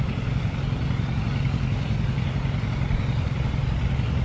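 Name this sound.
golf club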